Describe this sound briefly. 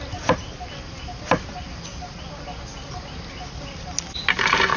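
Cleaver chopping on a wooden chopping board.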